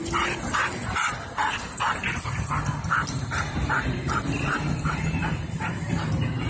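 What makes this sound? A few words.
dog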